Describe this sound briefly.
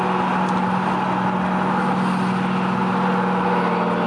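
Floatplane engine and propeller at high power running on the water, a steady drone.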